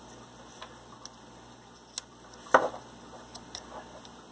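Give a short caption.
Scattered light clicks and taps of a metal hobby knife against a plastic XT60 connector being handled.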